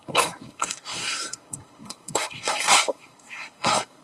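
Cardboard parcel being handled on a wooden tabletop: its clear plastic wrapping rustles and the box knocks and scrapes on the table. The noises are short and irregular, with the sharpest knocks about three and four seconds in.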